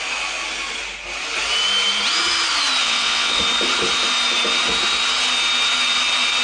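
Electric drill with a mixing paddle stirring two-part epoxy floor primer, a three-minute mix. The motor speeds up about one and a half seconds in, its whine briefly peaking, then runs at a steady high pitch, with a few light knocks in the middle.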